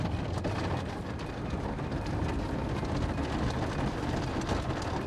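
Automatic car wash heard from inside the car's cabin: water and soapy foam spraying and streaming over the windshield, windows and roof, a steady rushing like heavy rain on the car body.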